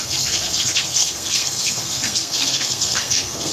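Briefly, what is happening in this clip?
Steady rain, with many sharp drips and drop splashes striking hard surfaces close by.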